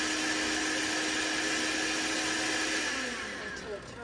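Countertop blender running steadily at high speed, grinding granulated sugar into powdered sugar. About three seconds in it is switched off and the motor winds down with a falling whine.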